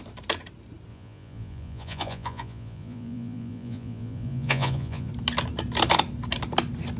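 Small toy lightsaber parts clicking and tapping as they are handled and fitted together by hand. The clicks come in irregular clusters, sparse at first and busier in the second half.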